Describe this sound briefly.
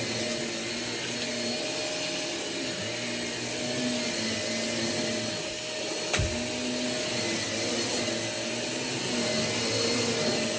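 Bagless upright vacuum cleaner running steadily as it is pushed back and forth over carpet, its motor hum shifting a little with each stroke.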